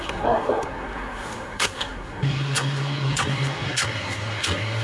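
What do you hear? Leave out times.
Steel shovel blade digging into soil: scattered scrapes and crunches.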